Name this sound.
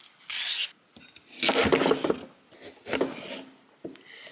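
knife chopping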